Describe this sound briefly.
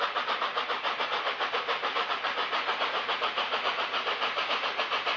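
LNER A4 Pacific steam locomotive No. 60009 working a train, its three-cylinder exhaust making a rapid, even beat that goes on unbroken as it draws near.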